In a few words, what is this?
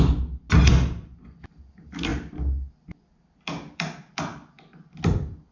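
clamps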